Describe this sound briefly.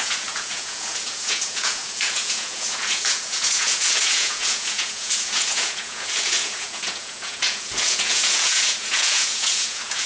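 Irregular light clicks, scuffs and rustles of a young puppy being handled and posed on a grooming table, with its feet shifting on the tabletop.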